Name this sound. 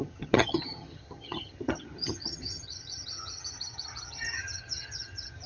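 drill handling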